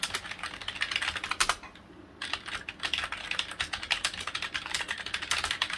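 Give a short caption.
Typing on an LGA-K3200 wired keyboard: quick runs of key clicks and keystrokes, broken by a few short pauses.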